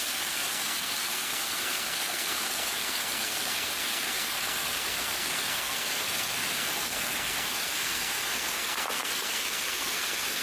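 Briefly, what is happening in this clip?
Water running down a shallow rock-slab waterfall into a stream: a steady rushing hiss.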